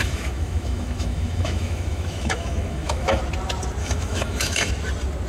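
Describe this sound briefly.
Hand tools clinking and knocking on metal and plastic engine parts during engine-bay work.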